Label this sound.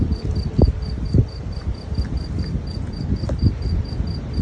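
insect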